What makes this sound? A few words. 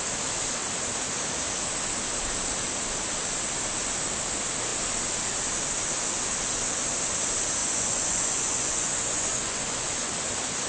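cicada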